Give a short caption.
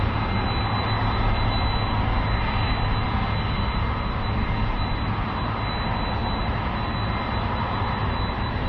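Boeing 767-300's twin jet engines running at taxi power: a steady rumble with a thin high whine.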